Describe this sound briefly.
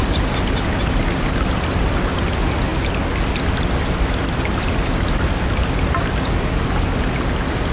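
A rocky stream rushing steadily over stones in small rapids, with faint scattered ticks of splashing water.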